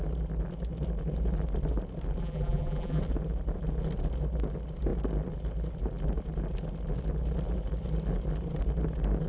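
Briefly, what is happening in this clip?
Wind buffeting the microphone of a camera on a bicycle riding a gravel road, with a steady low rumble and a constant scatter of small clicks and crunches from the tyres on loose gravel and the bike rattling over it.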